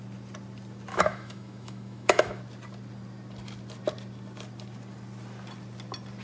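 Kitchen tongs knocking and clicking against the plates of an open electric waffle iron while the waffle is pried loose: a few sharp clicks, two of them close together about two seconds in, over a steady low hum.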